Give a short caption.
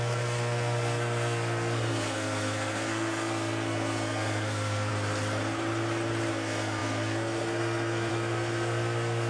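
Motorboat engine running steadily.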